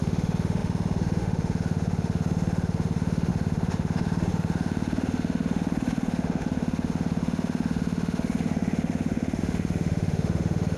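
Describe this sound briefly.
Small gasoline engine of a belt-drive 7.5-inch-gauge ride-on locomotive running steadily as the locomotive travels along the track.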